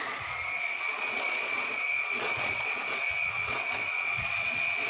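Electric hand mixer running at speed with its beaters in butter, sugar and egg cake batter, a steady high whine. It is still spinning up at the start, its pitch rising briefly before it holds steady.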